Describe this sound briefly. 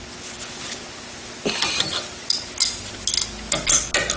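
Brass parts of a Panther truckmount's chemical pump clinking and tapping as they are handled, fitted together and set in a steel bench vise: scattered sharp metallic clicks in small clusters.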